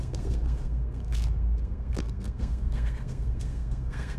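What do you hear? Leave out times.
A woman breathing hard.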